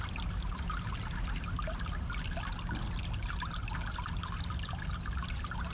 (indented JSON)
{
  "title": "Sheridan Ave, Iowa City, IA, USA Longellow Trailhead, Ralston Creek - A Gurgling Eddy of Ralston Creek, Iow City, IA",
  "date": "2018-09-10 11:30:00",
  "description": "This is a brief recording of the Ralston Creek, which cuts through Iowa City. This is near the Longfellow Trailhead off of Grant Street and Sheridan Avenues. Notice the faint sounds of hammering in the distance to the east. I recorded about a foot above the the eddy using a Tascam DR100 MKiii. This recording was captured on a crisp, Indian Summer day with a slight westerly breeze.",
  "latitude": "41.65",
  "longitude": "-91.51",
  "altitude": "206",
  "timezone": "GMT+1"
}